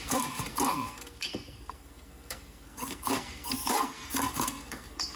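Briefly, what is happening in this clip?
A screwdriver tapping and scraping against the underside of a car, giving sharp clicks and knocks in two clusters and a few single ones later, over a steady low hum.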